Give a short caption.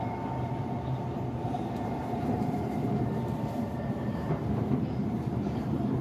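C151 MRT train heard from inside the carriage, running at speed: a steady rumble of wheels on rail and motor hum.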